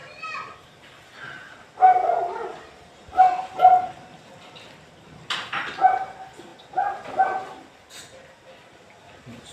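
A dog barking several times in short yaps.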